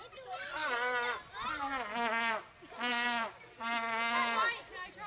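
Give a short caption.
Children shouting and calling out.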